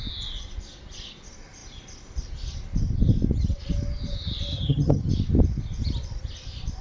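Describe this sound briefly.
Garden birds singing.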